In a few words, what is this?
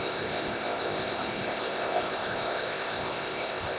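washing machine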